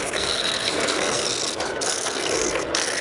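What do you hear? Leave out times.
Scroll saw running steadily with a strip of sandpaper mounted in place of the blade. The strip moves up and down and rubs against the wood as it sands inside the narrow slots of a small cutout.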